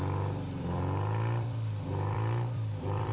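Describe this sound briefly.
Off-road 4x4's engine revving hard under load.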